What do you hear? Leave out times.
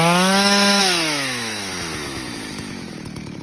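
A restored 1983 Husqvarna 61 two-stroke chainsaw running, revved up and down again and again.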